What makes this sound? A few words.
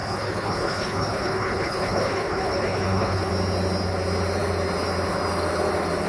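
diesel locomotive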